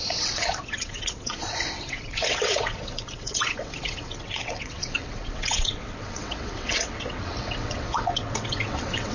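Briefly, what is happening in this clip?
Wet linen cloth being squeezed and stirred by hand in a stockpot of dye liquid: irregular sloshing and splashing with drips falling back into the pot.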